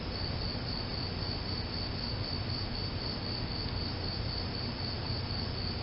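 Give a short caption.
Crickets chirping in a fast, even pulse on a summer night.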